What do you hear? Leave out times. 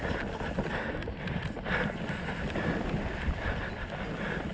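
Mountain bike descending a dirt forest trail at race speed: a steady rush of tyres on dirt and wind on the helmet-camera microphone, with frequent knocks and rattles from the bike over bumps.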